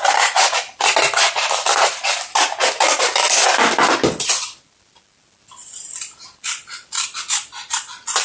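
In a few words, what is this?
scissors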